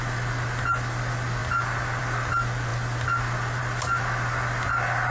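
Kenwood TS-430S transceiver giving a short key beep for each 1 MHz step as its frequency is stepped down, about seven evenly spaced beeps, over steady receiver hiss from the speaker. A single sharp click comes about four seconds in.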